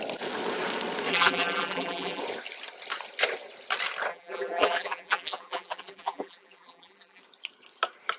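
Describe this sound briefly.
Hush puppies and crinkle-cut fries deep-frying in hot grease in cast iron Dutch ovens.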